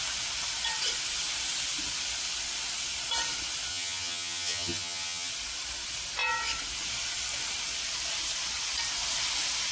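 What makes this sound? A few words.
frying pan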